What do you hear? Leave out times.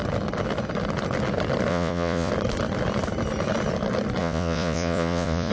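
Fireworks barrage: shell bursts come so fast they merge into a continuous rumble, with many sharp cracks and crackles on top.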